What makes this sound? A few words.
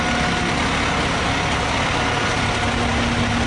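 fire engine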